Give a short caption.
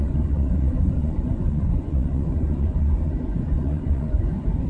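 Car driving through a road tunnel, heard from inside the cabin: a steady low rumble of tyre and engine noise that holds even throughout.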